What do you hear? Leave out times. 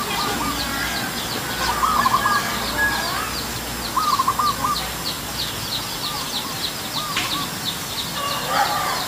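Domestic chickens calling.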